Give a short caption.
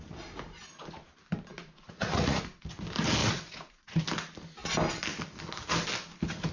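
Packing tape and cardboard being cut and ripped open by hand: a string of irregular tearing and scraping noises, some of them sharp and loud.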